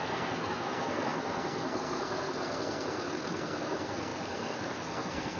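Vintage tractor engine running steadily at low speed, its regular firing pulses heard up close.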